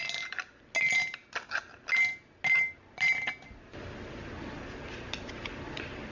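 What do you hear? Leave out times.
Ice cubes dropped into a stainless steel tumbler, a quick run of ringing clinks.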